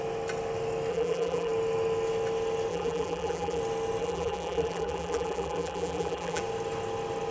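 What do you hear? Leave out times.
Large manual engine lathe taking a heavy roughing cut on a solid 1045 steel bar with a carbide insert: a steady whine from the cut and the machine.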